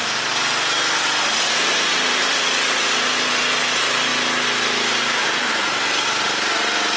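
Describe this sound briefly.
Small single-cylinder engine of a Cub Cadet CC 800 33-inch walk-behind self-propelled mower running steadily, with no change in speed.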